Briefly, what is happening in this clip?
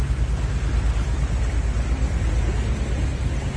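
A cruising houseboat's engine running with a steady low rumble, under an even hiss.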